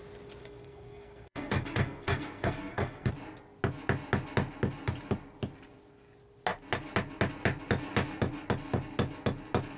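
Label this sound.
hammer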